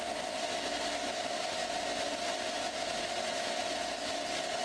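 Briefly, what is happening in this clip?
Small metal lathe running steadily while turning a steel axle under flood coolant: a constant high hum over an even hiss of cutting and coolant spray.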